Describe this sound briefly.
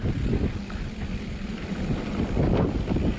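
Wind buffeting the microphone of a camera on a mountain bike in motion, a heavy fluttering rumble, with tyre noise on a wet, muddy trail and scattered short rattles from the bike.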